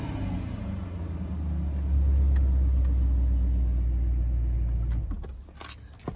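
Cadillac engine running at standstill: a rev dies down into a steady, deep low idle rumble, which drops away about five seconds in.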